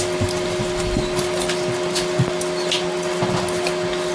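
Light clicks and soft knocks as baked chicken wings are turned over on a wire rack pan, a few scattered taps over a steady background hum.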